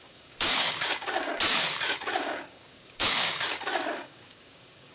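Glock 26 Gen 4 9mm subcompact pistol fired one-handed with 115-grain rounds: three single shots at a slow, uneven pace, each crack followed by about a second of echo.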